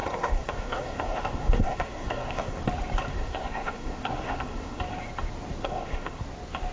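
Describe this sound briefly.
Low-temperature Stirling engine being started by hand.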